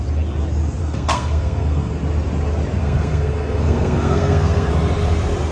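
Road traffic: a steady low rumble of passing cars and motorcycles, a little louder a few seconds in, with one sharp click about a second in.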